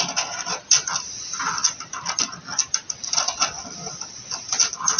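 Small clicks, taps and scrapes of metal parts on a CO2 laser's mirror mount, irregular, as its retaining ring is twisted loose, with the soft rustle of gloved hands handling it.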